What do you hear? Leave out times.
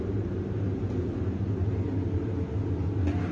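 Steady low drone of commercial kitchen equipment running.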